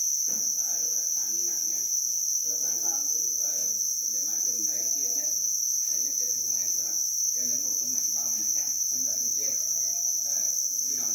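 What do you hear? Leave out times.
Dense, unbroken chorus of many farmed black crickets chirping in their breeding trays, a steady high-pitched trill.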